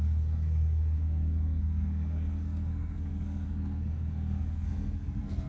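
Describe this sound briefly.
A large engine running steadily with a low, even drone.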